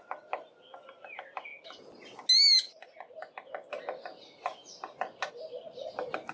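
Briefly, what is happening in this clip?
Knysna woodpecker pecking at a branch in quick, irregular light taps while foraging for insects and larvae in small holes. Three short, loud, high-pitched calls break through the tapping, the last one after the pecking has stopped.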